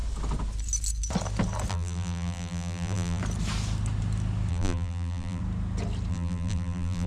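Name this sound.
truck engine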